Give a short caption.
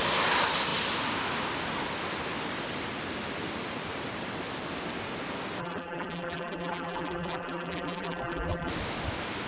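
Hurricane-force wind rushing through tall trees as a steady roar of noise.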